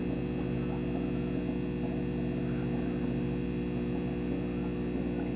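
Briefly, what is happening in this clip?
A steady hum made of several held tones, unchanging, with faint small ticks over it.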